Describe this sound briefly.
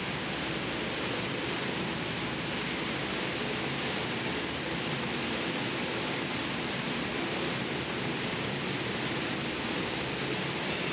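Thermal lance (UltraOxibar burning bar) burning with oxygen as it cuts open a copper furnace's tap hole: a loud, steady rushing hiss that never breaks.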